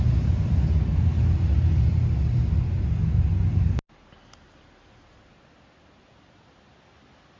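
Motorcycle engine running loud and deep as it rides along the street, cut off abruptly about three and a half seconds in; after that only faint outdoor background hush.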